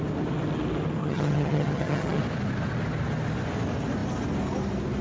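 Pontiac GTO's V8 exhaust as the car drives past, loudest about one and a half seconds in. A second classic car's engine follows, running steadily at low speed.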